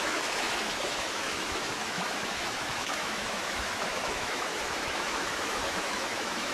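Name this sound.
stream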